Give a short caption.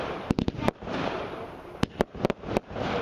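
Brothers Pyrotechnics Magneto Burst 49-shot firework cake firing.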